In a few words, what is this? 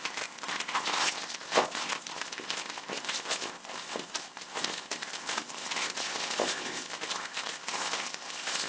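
plastic bag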